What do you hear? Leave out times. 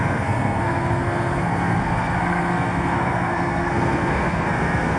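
A vehicle engine running steadily, a constant low hum under an even rumble.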